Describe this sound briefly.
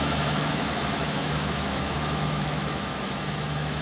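Class 158 diesel multiple unit moving away down the line, its diesel engines running with a steady low drone that fades steadily as the train recedes.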